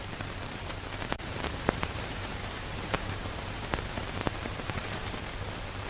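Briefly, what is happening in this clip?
Old-film soundtrack noise: a steady hiss over a low hum, broken by irregular clicks and pops.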